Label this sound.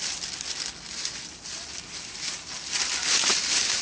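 plastic bag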